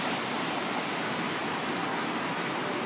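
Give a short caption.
Steady, even rushing noise of the outdoor surroundings, with no distinct events.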